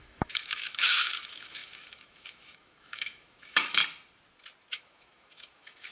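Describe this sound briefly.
Clear plastic film being cut with a utility knife and peeled off a cast resin lampshade.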